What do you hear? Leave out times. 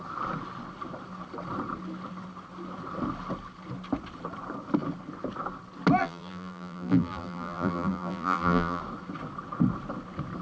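Water sloshing and slapping against an outrigger canoe's hull and float as it is paddled through chop.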